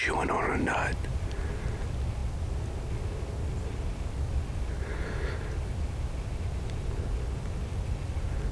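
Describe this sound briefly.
A man whispering in short, spaced-out phrases, with long quiet stretches between them that carry only a low rumble.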